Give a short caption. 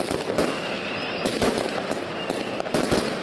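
Consumer fireworks going off without pause: a dense, continuous run of bangs and crackles from bursting stars and launching comets.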